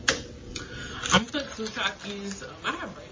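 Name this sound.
chip bag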